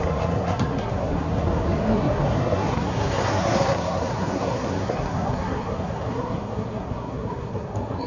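Tourist road train, a motor unit pulling several wheeled carriages, driving over cobblestones with its engine running and tyres on the stones; it is loudest about three seconds in, and a car passes on the cobbles afterwards.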